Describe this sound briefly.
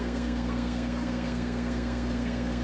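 Aquarium filtration running: a steady low hum with faint water bubbling and trickling.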